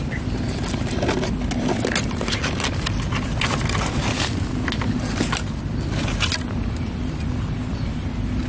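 Dry leaves and twigs crackling in scattered sharp clicks for the first six or seven seconds, then fading, over a steady low rumble.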